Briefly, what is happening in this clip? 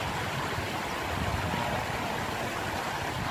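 Steady, even outdoor hiss with no distinct event standing out.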